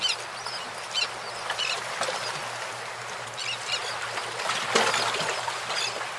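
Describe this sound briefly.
Bird calls in clusters over a steady background hiss.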